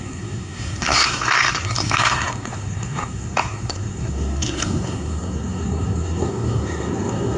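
Crunching, rattling clicks of dry cat-food kibble on a tile floor: a dense burst for about a second and a half, then two single clicks.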